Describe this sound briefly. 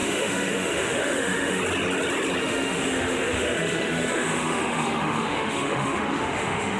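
Twin turboprop engines of a Grumman Turbine Goose amphibian running steadily after start-up, propellers turning, a loud even drone with a high turbine whine above it.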